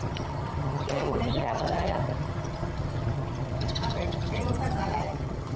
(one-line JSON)
{"title": "青螺村, Huxi Township - In the square", "date": "2014-10-21 17:30:00", "description": "In the square, in front of the temple, Birds singing, Small village\nZoom H2n MS +XY", "latitude": "23.60", "longitude": "119.65", "altitude": "4", "timezone": "Asia/Taipei"}